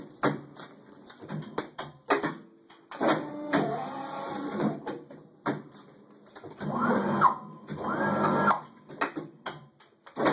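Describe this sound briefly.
Polar 55 EM paper guillotine working through its cutting cycles.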